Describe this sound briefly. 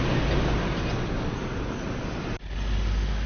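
Container trucks' diesel engines and tyres going past on a road, with lighter traffic mixed in.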